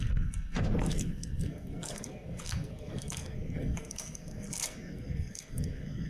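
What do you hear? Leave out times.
A bearded dragon chewing a small lizard held in its jaws, making a close, irregular run of crunches and cracks.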